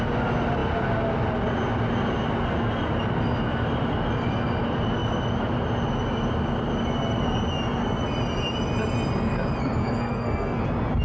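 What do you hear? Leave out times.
Keihin-Tohoku Line E233 series electric train running.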